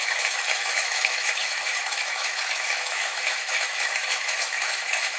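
A large audience applauding, an even patter of many hands clapping.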